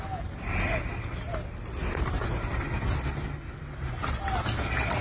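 A small bird chirping a quick run of about five high notes, starting about one and a half seconds in, with one sharp knock among them. Faint rustling and scraping come and go as a man works at a cut banana stump with a bolo.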